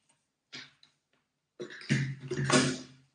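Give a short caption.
Handling noises of a 3D-printed plastic model rocket frame with wires: scattered light clicks and rustles.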